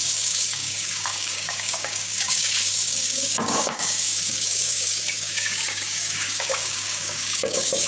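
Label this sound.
water tap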